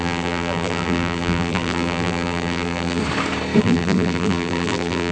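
An engine running steadily with a constant hum.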